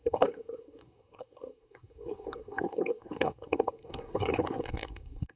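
Muffled underwater gurgling and irregular knocks, the sound of water and bubbles moving around a camera held underwater; it starts suddenly and cuts off shortly before the end.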